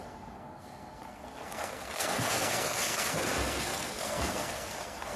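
A freestyle swimmer surfacing from an underwater push-off and starting to swim. About two seconds in, loud splashing begins from the arm strokes and kick, with heavier slaps roughly once a second as the arms enter the water.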